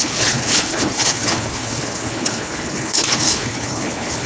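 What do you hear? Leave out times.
Spatula stirring and scraping chicken vermicelli (seviyan) in an aluminium kadai over a steady sizzle of frying. The scrapes and clinks against the pan come irregularly.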